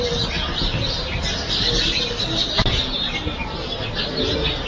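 A chorus of many small birds chirping over a low outdoor background rumble, with one sharp click about two and a half seconds in.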